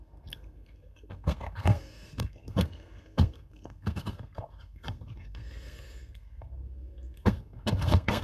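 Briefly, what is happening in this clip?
Close-up chewing and mouth sounds of a person eating.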